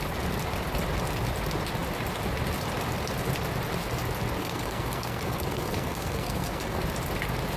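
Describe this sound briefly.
Shallow running water flowing and splashing over stones and leaf litter: a steady rushing hiss with many small splashes and drips.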